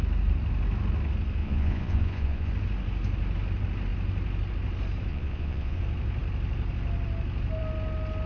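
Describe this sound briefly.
Hino Liesse small bus (KC-RX4JFAA) running, its diesel engine rumbling and swelling and easing with the driving, heard from inside the cabin.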